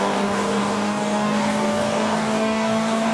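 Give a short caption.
Mercedes 190E Cosworth 16-valve four-cylinder, converted to individual throttle bodies with open cone air filters, heard from inside the car as it accelerates.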